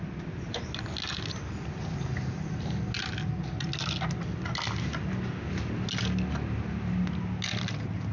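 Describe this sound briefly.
Several cats crunching dry kibble from small dishes, with irregular sharp clicks and crackles as teeth bite down and the dishes are knocked.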